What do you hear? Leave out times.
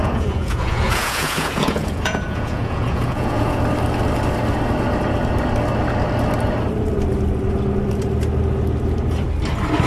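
Engine of an oyster work boat running steadily while its crane repeatedly drops strings of cultured oysters to knock the shells off.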